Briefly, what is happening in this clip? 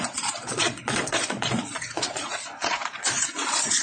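Close-up crunching and rustling of caramel popcorn in irregular bursts: a hand rummaging through the glass bowl and the crisp popcorn being chewed.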